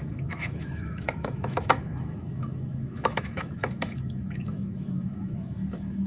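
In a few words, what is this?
handling noise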